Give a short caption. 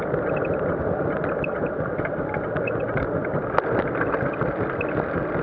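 Wind rumbling on the microphone of a bicycle-mounted camera while riding, with frequent small clicks and rattles from the bike.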